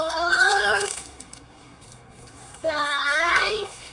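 Two drawn-out, sliding vocal calls, each about a second long. The first comes right at the start and rises slightly; the second, near the end, dips and then rises.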